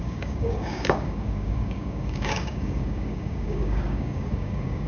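Two small clicks, a sharp one about a second in and a softer, rattling one around two and a half seconds, over a steady low hum.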